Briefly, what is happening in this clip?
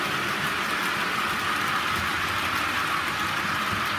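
Model train running on the layout's track.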